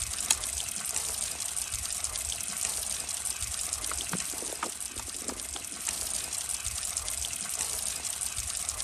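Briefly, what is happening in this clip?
Steady trickling of running water, with a low rumble underneath.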